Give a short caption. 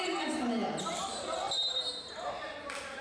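Basketball bouncing on a sports-hall floor.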